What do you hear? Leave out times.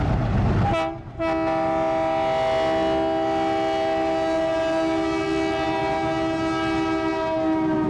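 ALCo diesel locomotive passing.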